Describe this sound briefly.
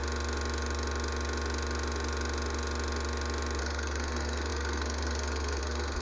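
16mm cine film projector running: a steady mechanical whirr over a low hum.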